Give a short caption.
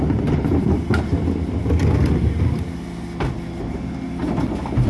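Dennis Elite 6 refuse truck with a Terberg bin lift at work.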